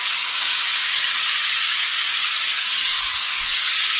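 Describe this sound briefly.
Ground-beef patties and chopped onions sizzling steadily in rendered beef fat in a cast iron skillet.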